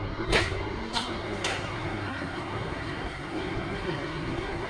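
Push-button powered door to a ferry stairwell opening: a sharp clunk about half a second in, then two lighter knocks over the next second. Under it runs the steady hum of the ferry's car deck.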